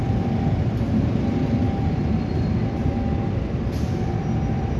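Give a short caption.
Long-distance passenger train coaches rolling past a station platform: a steady, loud rumble of wheels on rails.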